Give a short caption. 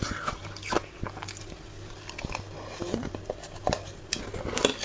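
Close-miked chewing and crunching of soft, moist crushed buckwheat ice, a dense run of wet crackles, with a metal spoon scraping and clinking against a stainless steel bowl.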